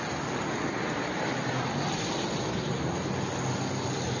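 Steady street traffic noise with a low engine hum underneath.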